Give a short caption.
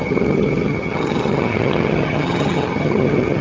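Orange tabby kitten purring faintly and rhythmically as it dozes.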